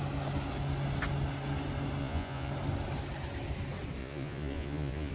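Motorboat engine humming at a steady pitch, fading in and out over a constant rush of noise.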